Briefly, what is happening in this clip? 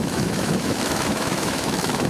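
A helicopter running on the pad at close range, its rotor turning, a steady loud whirring.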